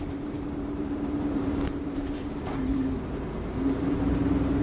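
Enviro400 Trident double-decker bus on the move, heard from inside on the upper deck: a steady hum over low road rumble. The hum shifts briefly about three seconds in, then comes back louder near four seconds.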